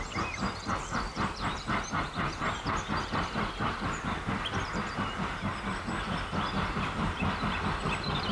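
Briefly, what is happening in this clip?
OO gauge model train (Sonic Models LNER A5 tank locomotive hauling teak coaches) running on the layout track: a fast, even clicking of wheels over the rail joints, growing louder as the train comes closer.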